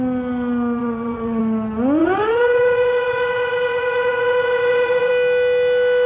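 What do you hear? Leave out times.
Fire station siren sounding a long wail.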